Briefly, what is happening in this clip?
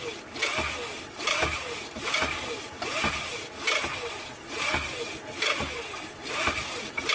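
Wooden pump drill being pumped to spin a 3D-printed generator.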